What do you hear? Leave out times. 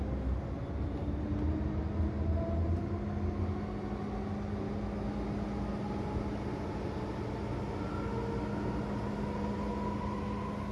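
MTR M-Train electric multiple unit heard from inside a passenger car pulling away from a station. A steady electrical hum comes first.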